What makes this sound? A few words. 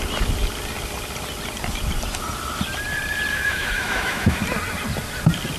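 horse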